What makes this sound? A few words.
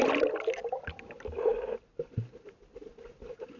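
water splashing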